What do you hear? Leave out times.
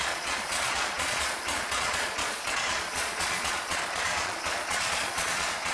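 1994 Harley-Davidson Ultra Classic's Evolution V-twin engine idling steadily, in a close, even run of pulses.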